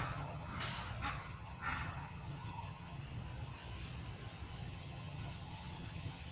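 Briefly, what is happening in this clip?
Night insects chirping in a steady high-pitched chorus.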